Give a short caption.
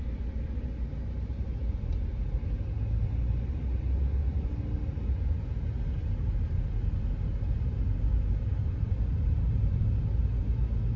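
Steady low rumble of a vehicle driving, heard from inside the cab.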